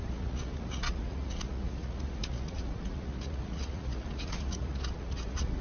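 A beaver gnawing into a tree trunk with its incisors: irregular short crunching clicks as its teeth bite and tear wood chips away, over a steady low rumble.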